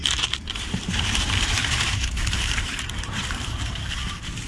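Broken Tostitos tortilla chips sliding out of their crinkling plastic bag into a bowl, a run of crackles and rustles, over a low steady rumble.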